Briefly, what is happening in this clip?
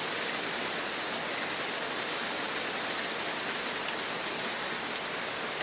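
Heavy rain pouring down steadily.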